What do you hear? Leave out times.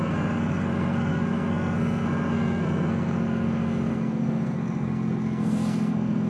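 Dodge Ram's 24-valve 5.9 L Cummins inline-six turbo diesel, heard from inside the cab, pulling a roughly 12,000 lb trailer load as the truck accelerates through the gears of its manual gearbox.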